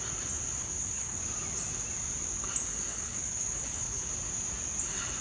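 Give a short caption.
A steady, high-pitched drone of insects in the background.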